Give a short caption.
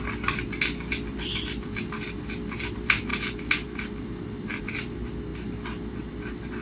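Small hand cutters snipping and clicking on LED module wiring, with light scraping and handling of the wires: irregular, faint strokes with a few sharper snaps. A faint steady hum runs underneath.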